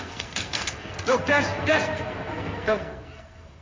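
Speech only: quiet dialogue from the TV episode, a man's voice, with a short "Don't" near the end.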